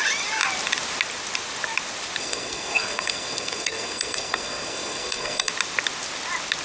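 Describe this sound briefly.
Rain dripping.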